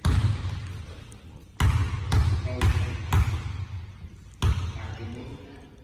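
A basketball bouncing on a hardwood gym floor, each bounce echoing in the hall. There is a single bounce, then a run of four dribbles about two a second, then one more bounce.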